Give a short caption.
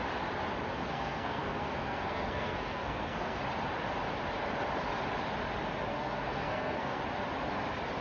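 Steady hiss of highway traffic on rain-wet pavement, tyres swishing on the wet road.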